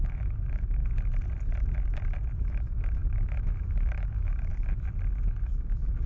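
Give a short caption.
Car driving slowly on a rough, patched lane, heard from inside the cabin: a loud, steady low rumble of tyres and engine, with frequent short knocks and jolts from the uneven surface.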